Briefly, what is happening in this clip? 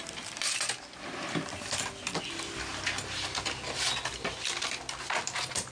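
Small objects being handled and set down on a hard dressing-table top: a string of sharp clicks, knocks and light clinks.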